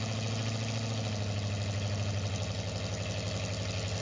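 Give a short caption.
Hot-rodded 1939 Ford flathead V8-60 with dual carburettors, on its first start after assembly.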